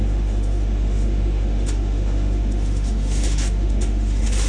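A steady low hum, with short rustles as a long white roll is picked up and handled; the loudest rustle comes near the end.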